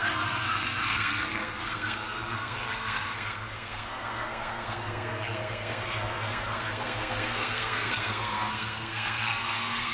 Silverstone Circuit, Towcester, UK - British Motorcycle Grand Prix 2017 ... moto grand prix ...
moto grand prix ... qualifying one ... Becketts corner ... open lavaliers clipped to chair seat ...
26 August 2017, 14:10